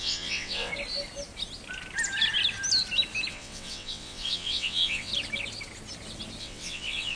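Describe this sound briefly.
Many small songbirds chirping and singing together in quick, high notes.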